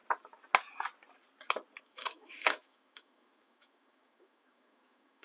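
Paper crackling and clicking as stickers are peeled up and repositioned on a planner page. The crackles come thick for about three seconds, then thin out to a few faint ticks.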